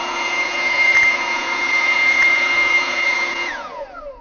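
LIGO 20V cordless brushless leaf blower running at a steady speed, a high whine over the rush of air. It is switched off about three and a half seconds in, and the fan spins down in a falling whine.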